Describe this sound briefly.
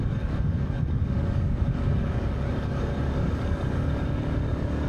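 Yamaha Grizzly 660 ATV's single-cylinder four-stroke engine running steadily at cruising speed while riding, with a constant drone and no change in revs.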